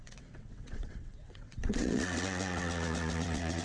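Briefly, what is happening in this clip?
Yamaha YZ250 two-stroke dirt bike started after a few thuds.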